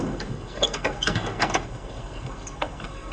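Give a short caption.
Irregular knocks, clicks and short squeaks of hand work on an old wooden board gate as it is taken down.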